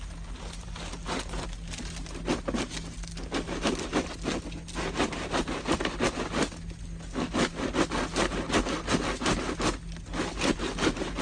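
Dry wood and branches crackling, snapping and scraping in a dense, irregular run of sharp clicks that starts about half a second in, with a few brief pauses.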